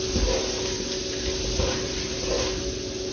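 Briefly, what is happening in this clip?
Chopped onion and celery sizzling gently in bacon grease in a Dutch oven as a wooden paddle stirs them.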